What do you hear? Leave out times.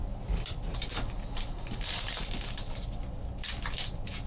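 A trading card pack wrapper being torn open and crinkled by hand, in two bouts of crackling.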